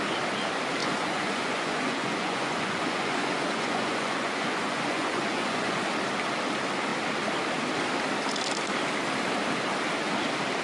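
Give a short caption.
Shallow stream running over stones: a steady rush of water, with a few faint clicks scattered through it.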